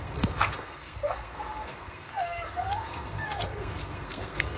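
Baby monkey calling: a few short calls that rise and fall in pitch, between about one and three and a half seconds in, with a couple of sharp clicks near the start and near the end.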